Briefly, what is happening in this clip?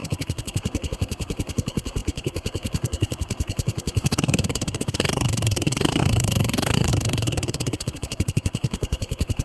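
Yamaha LC135's single-cylinder four-stroke engine through an aftermarket CJ Ipoh 28 mm cutting-standard exhaust with a baffle stopper fitted in the outlet, idling and blipped in three runs of quick throttle revs, each rev rising and falling, with steady idling between. It is a sound test of whether the stopper tames the exhaust's loud, free-flowing note.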